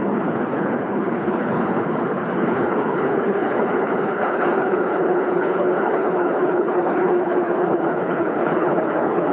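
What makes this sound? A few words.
rumble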